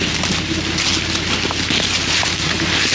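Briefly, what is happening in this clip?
Corn leaves rustling and crackling as someone walks through a drought-dried cornfield, the stalks brushing against body and camera, with footsteps on dry ground.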